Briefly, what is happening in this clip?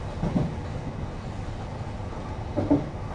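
A Southeastern Class 376 electric multiple unit running at speed, heard from inside the carriage: a steady rumble of wheels on rail.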